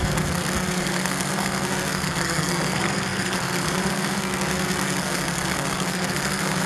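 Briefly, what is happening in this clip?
Blade 350 QX quadcopter's brushless motors and propellers humming steadily, heard close up from the camera on board.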